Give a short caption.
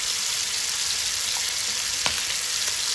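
Chicken thigh pieces sizzling steadily as they fry in a hot wok.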